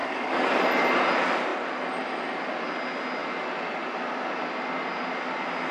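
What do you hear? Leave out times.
City street traffic: vehicles passing.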